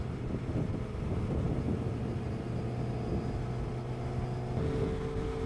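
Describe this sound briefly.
Sportbike engine running steadily at highway cruising speed, heard from the rider's seat. The engine note holds steady and grows slightly louder.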